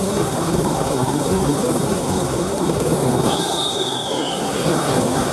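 Double-deck electric passenger train moving slowly past along the platform with a steady rumble. About three and a half seconds in, a high squeal jumps up, then slides down in pitch over about a second and a half.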